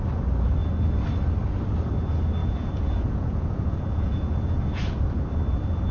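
Steady low rumble and hiss of room noise with a faint steady high whine. There is a brief scratch of a marker on the whiteboard about a second in, and a louder one about four and a half seconds in.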